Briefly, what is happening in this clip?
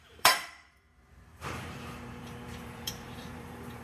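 Steel hitch pins clinking and knocking against the steel mounting plate as they are pushed into their holes.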